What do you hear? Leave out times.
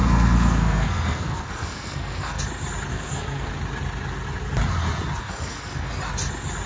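Heavy diesel earthmoving machinery running steadily.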